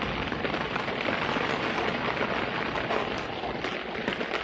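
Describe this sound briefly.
Steady rain falling, an even hiss with many scattered sharp drip ticks.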